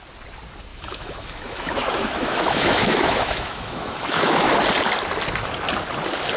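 Small waves washing in on a shore. The sound fades up from quiet, then swells twice, with the loudest surge about two and a half seconds in.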